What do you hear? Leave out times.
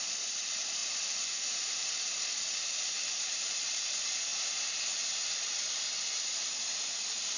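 SE&CR C-class steam locomotive No. 592 blowing off steam, a steady hiss that holds without a break.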